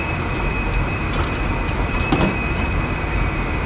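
Steady background noise of a working restaurant kitchen: a constant rumble and hiss from the kitchen machinery with a thin high whine running through it. A few light clinks of utensils come about halfway through.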